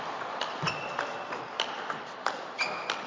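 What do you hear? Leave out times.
Table tennis rally: a plastic table tennis ball clicking off the paddles and pinging on the table top in a quick, irregular run of hits.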